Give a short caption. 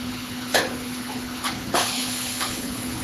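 Sharp SV-4328SX CNC vertical machining center switched on and running with a steady hum.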